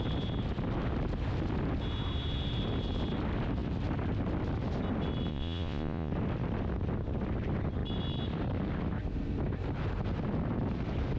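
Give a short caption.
Steady, loud wind rush on the action camera of a motorcycle riding at speed.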